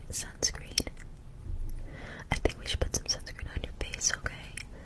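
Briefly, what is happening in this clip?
Close-miked ASMR mouth sounds: wet clicks and smacks with whispering, many quick sharp clicks in a row.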